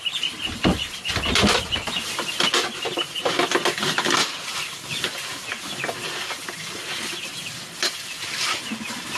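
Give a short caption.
Farm poultry clucking, with rapid high chirping and scattered sharp knocks and clatters.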